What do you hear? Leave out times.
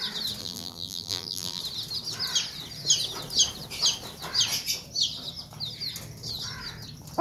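A brood of chicks peeping all the time in rapid high chirps, with a mother hen clucking in short low notes among them.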